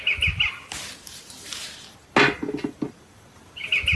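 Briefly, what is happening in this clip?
A dog barking in several bouts of a few barks each.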